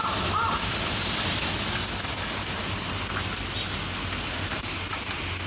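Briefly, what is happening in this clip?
Crows cawing in several short runs of three to six calls, over a steady hiss of water spray from a garden-hose nozzle wetting the car.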